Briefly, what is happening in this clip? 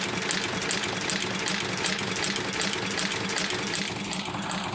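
Landis Model 12 K curved-needle sole stitcher running steadily as it stitches a leather sole: a rapid, even mechanical beat over a steady low hum.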